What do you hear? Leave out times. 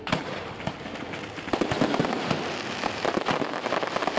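Aerial fireworks display: shells bursting with bangs and dense crackling.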